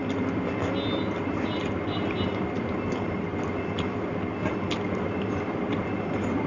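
Close-up eating sounds: rice and fish curry squished and mixed by hand, and chewing with small wet mouth clicks, over a steady background hiss. A sharper click comes about four and a half seconds in.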